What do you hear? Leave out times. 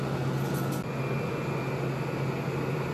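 A steady hum from a shop fan or air-conditioning unit.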